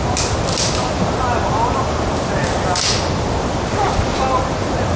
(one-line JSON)
{"title": "Musapstan Forest Park, Zadar, Croatia", "date": "2020-03-21 15:03:00", "description": "I walk through the woods with my family", "latitude": "44.13", "longitude": "15.28", "altitude": "75", "timezone": "Europe/Zagreb"}